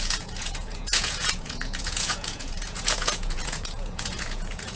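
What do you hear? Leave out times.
Foil wrapper on a trading-card pack being crinkled and torn open by gloved hands, a run of irregular rustles and tears.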